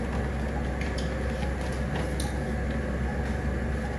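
Steady low hum of operating-room equipment, with a few faint clicks.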